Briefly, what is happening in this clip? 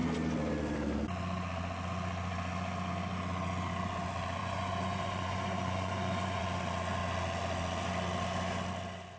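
McCormick MTX140 tractor's diesel engine running steadily under load while pulling a plough.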